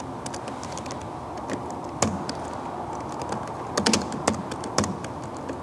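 Typing on a computer keyboard: a run of irregular keystrokes, with a few harder key presses about two, four and five seconds in.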